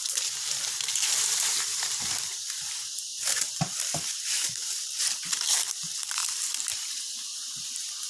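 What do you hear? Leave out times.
Rustling and crunching of dry leaves and undergrowth, with irregular snaps and clicks, as someone pushes through forest brush.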